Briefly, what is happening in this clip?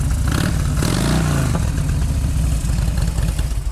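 2005 Harley-Davidson Road King's 88-cubic-inch Twin Cam V-twin, on stock headers with Vance & Hines slip-on mufflers, cold-started after sitting about five days.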